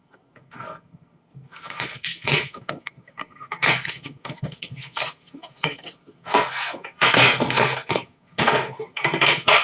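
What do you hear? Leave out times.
Packaging of a hockey card box and pack being torn open and handled by hand.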